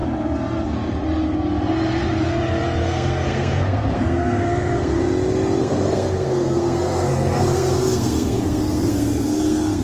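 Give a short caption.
Several dirt-track race cars' engines running hard as they lap a dirt oval, the engine pitch rising and falling over and over as drivers get on and off the throttle.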